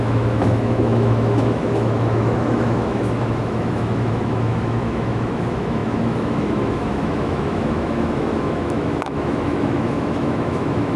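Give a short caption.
Interior of a JR East 113-series electric train car.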